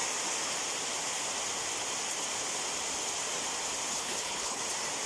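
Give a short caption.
Rain falling steadily, an even hiss that starts a moment in and holds without change.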